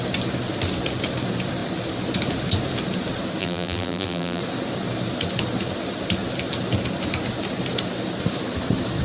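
Computer keyboard keys clicking irregularly, a few keystrokes a second, over a steady background hiss.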